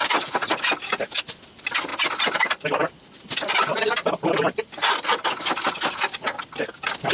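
Irregular metal clanks, rattles and scrapes from a Hudson portable sawmill's steel frame and track being worked loose and shifted by hand, with brief lulls about one and a half and two and a half seconds in.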